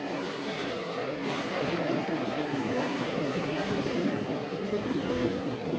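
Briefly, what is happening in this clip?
Container wagons of a freight train rolling past at speed: a steady, loud noise of steel wheels running on the rails.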